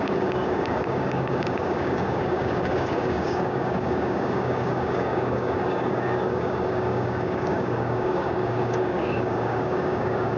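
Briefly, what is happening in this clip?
Cabin noise inside a Boeing 767-400ER taxiing: a steady engine and air-conditioning drone with a constant hum, and a few faint ticks and rattles.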